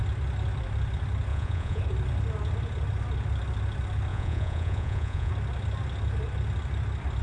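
KiHa 40 diesel railcar's engine idling while the railcar stands at the platform: a steady low rumble.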